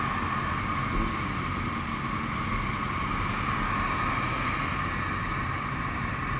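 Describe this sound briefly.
Wind rushing over the microphone of a camera on a moving motorcycle, with the motorcycle running underneath.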